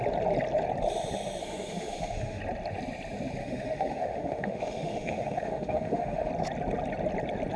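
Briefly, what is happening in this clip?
Scuba breathing heard underwater through a GoPro housing: a steady muffled rush of regulator bubbles.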